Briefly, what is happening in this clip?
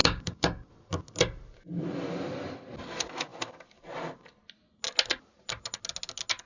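Small metal magnetic balls clicking and snapping together as rows of them are placed and joined, in quick runs of sharp clicks.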